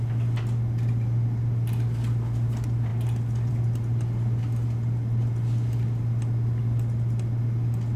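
Scattered light clicks and ticks of a computer mouse and keyboard being worked, over a steady low hum.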